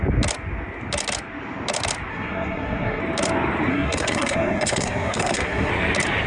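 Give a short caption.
Canon 7D DSLR shutter clicking close to the microphone.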